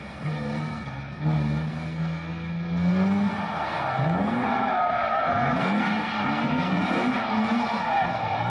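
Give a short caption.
BMW M3 drifting: the engine revs up and falls back again and again as the throttle is blipped, with tyre squeal swelling during each slide.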